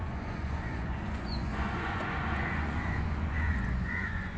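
Crows cawing, with a few calls in the second half, over a steady low rumble.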